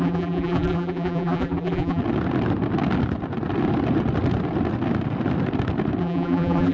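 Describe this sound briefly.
Fireworks display: a dense, continuous barrage of aerial shell bursts, many sharp bangs overlapping with crackling and a steady deep rumble.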